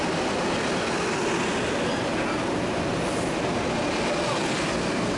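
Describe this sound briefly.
Metro-North electric commuter train departing a station.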